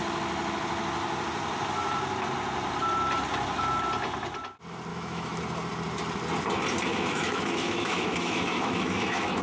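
Tip truck engine running with a reversing alarm beeping four times, a short high beep about every second. Then the tipper tray is raised and its load of soil and rock pours off, a rushing, clattering noise over the running engine.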